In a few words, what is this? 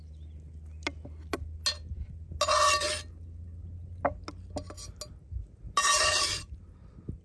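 spoon and pan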